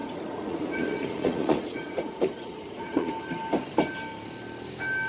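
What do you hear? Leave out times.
CSR RC03 electric multiple unit passing at a level crossing.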